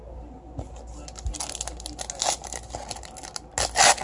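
Foil trading-card pack crinkling in the hands and being torn open. It starts about one and a half seconds in, with the loudest rip near the end.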